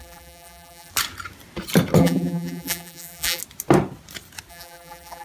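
Hand tools and objects being handled on a wooden desk: a handful of sharp knocks and clatters, the loudest about three and a half seconds in, with faint handling noise between them.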